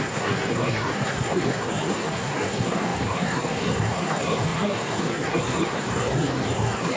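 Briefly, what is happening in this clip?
Steady rushing noise of a river.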